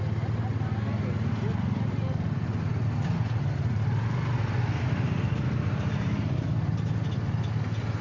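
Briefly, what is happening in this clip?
A motorcycle running at road speed, with a steady low engine drone and wind rushing over the microphone.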